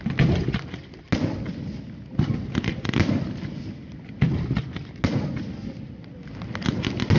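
Fireworks display: a string of sharp bangs from bursting shells, about ten in all at uneven gaps, with a rolling rumble between them. The loudest bang comes near the end.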